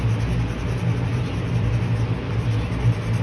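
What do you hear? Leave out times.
Coloured pencil scratching across watercolour-painted paper in repeated shading strokes, over a steady low hum.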